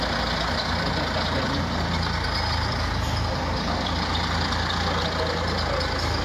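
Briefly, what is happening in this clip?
MCW Metrorider minibus's diesel engine running steadily as the bus is driven slowly across the shed.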